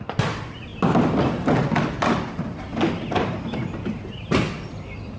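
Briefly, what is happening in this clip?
Aggressive inline skates rolling on a concrete floor with scattered clicks and knocks.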